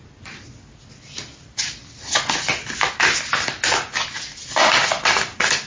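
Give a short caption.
A tarot deck being shuffled by hand in spells of quick, rustling card clicks, broken by short pauses as cards are drawn and laid down on a cloth.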